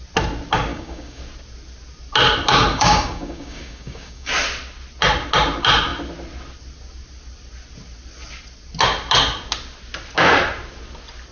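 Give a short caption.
Rubber mallet tapping on a connecting rod's bearing cap on the crankshaft of a Honda CBR1000 engine with the crankcase split, knocking the cap loose. It comes as short groups of one to three sharp knocks, each ringing briefly.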